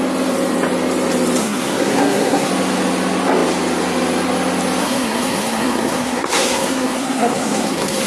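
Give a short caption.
Komatsu PC200 hydraulic excavator's diesel engine running steadily while it clears brush, with a scattering of short sharp knocks and cracks of timber and branches breaking under the bucket.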